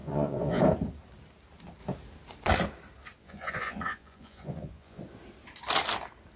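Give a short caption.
A cat clambering through a wooden dollhouse: irregular light knocks, bumps and scraping rubs of its body and paws against the wooden walls and floors, coming in short scratchy clusters with a few sharper knocks.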